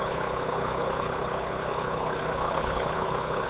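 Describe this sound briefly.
Engine of a homemade bandsaw mill running steadily under load as the band blade saws through a log of dry spruce, which is hard to cut.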